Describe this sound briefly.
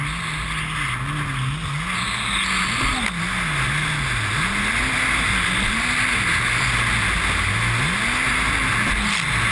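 Jet ski engine revving up and down over and over as the craft rides across choppy waves, under heavy wind and spray rush on the camera microphone, with several sharp knocks of the hull hitting the water.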